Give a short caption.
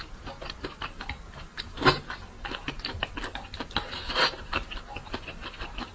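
Close-up eating sounds of a person chewing a spicy noodle soup with seafood and meatballs: many small wet mouth clicks and smacks.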